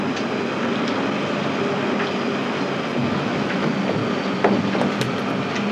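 Steady mechanical running noise with a low hum that grows stronger in the second half, and a few scattered clicks and knocks, the sharpest about four and a half seconds in.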